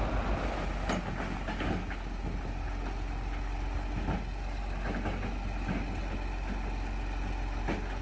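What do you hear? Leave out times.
Heavy diesel earthmoving machinery running steadily with a deep engine rumble.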